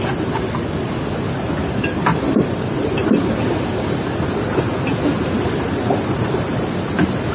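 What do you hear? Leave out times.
Steady high-pitched chorus of insects, with a few sharp clinks of plates and utensils.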